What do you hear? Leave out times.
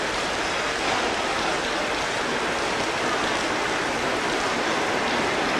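Class 37 diesel-electric locomotive 37427, with its English Electric V12 engine, arriving slowly at a platform. It is heard as a steady rushing noise that grows a little louder as it comes closer.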